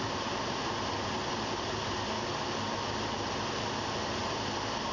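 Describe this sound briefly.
The twin Pratt & Whitney R-2800 radial engines of a Grumman F7F Tigercat running steadily in flight, heard inside the cockpit with loud airflow noise.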